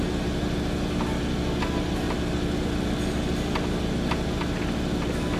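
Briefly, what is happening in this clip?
Sailboat's inboard engine running steadily under power, a constant low hum with a steady drone, with a few faint ticks.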